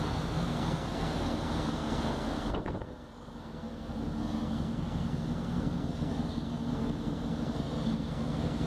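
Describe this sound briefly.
1992 Chevrolet 1500 pickup's 4.3-litre V6 idling steadily.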